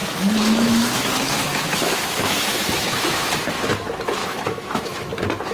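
Footsteps crunching in snow, about two a second, over a steady outdoor hiss that eases after about four seconds. A brief low pitched sound comes in the first second or so, and a faint steady tone hangs in the background near the end.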